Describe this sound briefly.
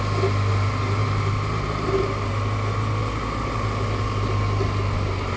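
Vehicle engine running while under way, with wind noise. The engine note climbs in short steps several times as it speeds up and changes gear.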